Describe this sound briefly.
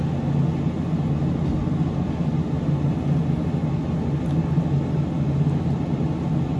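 Steady low droning hum of room background noise, even and unchanging, with no distinct knocks or clicks.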